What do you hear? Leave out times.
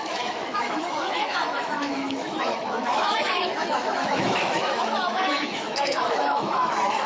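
Busy restaurant dining hall full of diners talking at once: a steady babble of overlapping voices with no single speaker standing out.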